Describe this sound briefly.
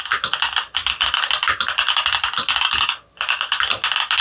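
Fast continuous typing on a mechanical keyboard with an aluminium plate, fitted with stock, unlubed 43 Studio Opblack switches.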